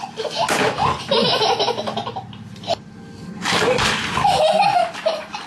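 A toddler girl laughing, in two bouts, about half a second in and again about three and a half seconds in.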